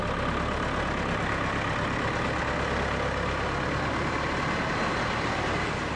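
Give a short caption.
Oxbo Pixall sweet corn harvester running steadily: its engine hum under the continuous rush of the leaf-cleaning blowers.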